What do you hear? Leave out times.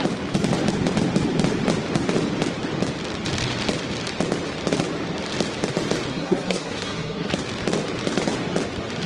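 Fireworks display going off: a dense, continuous crackle of many rapid pops from glittering crackle-star bursts.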